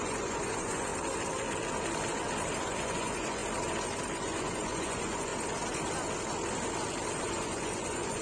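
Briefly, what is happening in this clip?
Farm tractor's diesel engine running steadily under load while its PTO shaft drives a rotavator (rotary tiller) working through the soil. A loud, even, unbroken running noise.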